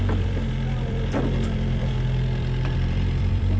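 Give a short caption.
Diesel engine of a small excavator running steadily as it loads soil into a three-wheeled công nông farm truck.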